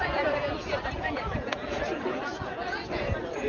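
Chatter of several people talking at once in a crowd, with a single sharp click about one and a half seconds in.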